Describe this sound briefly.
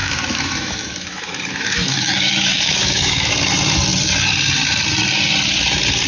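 Bachmann N scale Brill trolley running on its track: the small electric motor and worm drive whir steadily, together with its wheels rolling on the rails.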